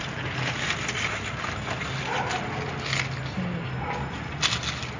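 Rustling and handling of melon leaves and vine stem, with a few short, crisp clicks or snips, over a steady low hum.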